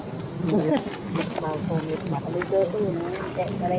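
Pitched, gliding voices chattering and calling, with a brief louder rising cry just before a second in.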